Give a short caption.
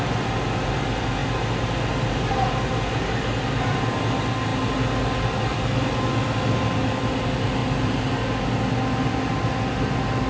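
Steady mechanical hum of the berthed car ferry Silver Queen's machinery running, with a few steady tones over the drone.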